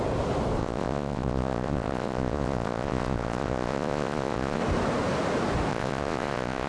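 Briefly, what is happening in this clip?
Ocean surf breaking and washing, with wind buffeting the microphone: a steady, even rush of noise with no tune or voice in it.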